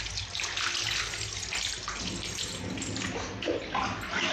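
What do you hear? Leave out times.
Water poured by hand over a baby's back, splashing off wet skin onto a tiled floor.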